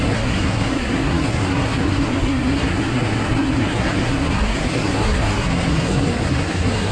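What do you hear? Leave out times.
Onboard sound of a ParkZone Mustang brushless RC foam plane in flight: the electric motor and propeller hum steadily, shifting slightly in pitch with throttle, under heavy wind rush over the camera microphone.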